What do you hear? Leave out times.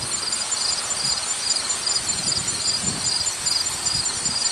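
Steady chorus of insects, an evenly pulsing high trill at two pitches that holds throughout, with occasional low rumbling underneath.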